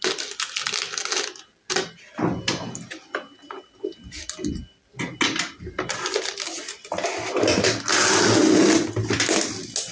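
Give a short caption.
Clear packing tape being peeled and ripped off a cardboard parcel and cut along with scissors, with the cardboard and plastic rustling: irregular tearing and crinkling in uneven bursts.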